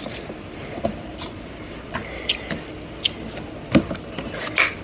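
Scattered small clicks and cracks of hands picking through snow crab shells and seafood in a foil pan, with two sharper snaps about four and nearly five seconds in, the second the loudest.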